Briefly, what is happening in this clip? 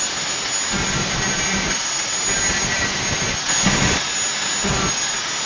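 Angle grinder with a thin cut-off disc running at speed with a steady high whine, cutting into a small steel plate.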